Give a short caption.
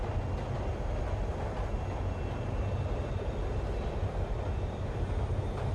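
Metro train running through a tunnel: a steady rumble of wheels on rails and running gear.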